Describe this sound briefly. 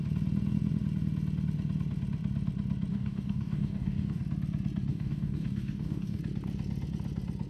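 Honda CB400Four's air-cooled 408 cc inline-four engine idling steadily.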